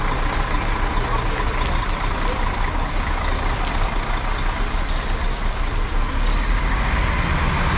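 Steady low rumble of a motor vehicle running, with a faint steady hum on top.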